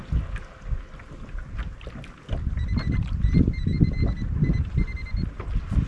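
Strong wind buffeting the microphone in gusts, a rumble that rises sharply about two seconds in, with a faint broken high whistle through the middle.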